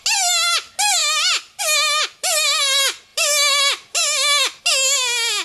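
Mouth-blown predator call sounding a string of about eight short, wailing distress cries, each falling sharply in pitch at its end, blown to lure in a coyote. The cries stop shortly before the end.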